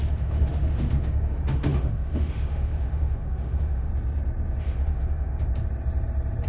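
Steady low background hum of a small room, with a few faint scattered clicks.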